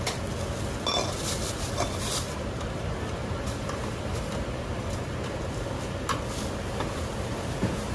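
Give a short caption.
Chopsticks stirring and turning meat in a wide, shallow metal pan of steaming sauce: a steady sizzle with sharp clinks of utensils on metal.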